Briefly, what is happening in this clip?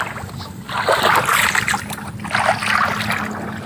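Bare feet wading through shallow muddy paddy water: irregular splashing and sloshing steps coming in several short bursts with quieter pauses between.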